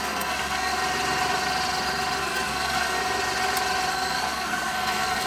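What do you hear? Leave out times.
Electric ATV winch motor running steadily, reeling in its cable with a steady whine.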